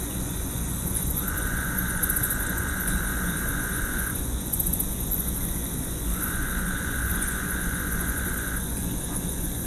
WLD 2012: Bat swarm under the Waugh bridge, Houston, Texas - WLD: 2012: Buffalo Bayou's Night Buddies
Midnight on the bayou after many consecutive days of rain, under the Waugh Dr. bridge, Houston, Texas. Mexican Freetail bats, roaches, insects, crickets, frogs, night herons, cars, traffic..
Church Audio CA-14 omnis + binaural headset > Tascam DR100 MK-2